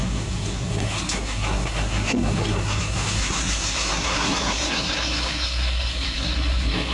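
Hand work on engine parts: metal rubbing and scraping with scattered light clicks and one sharp knock about two seconds in, over a steady low hum.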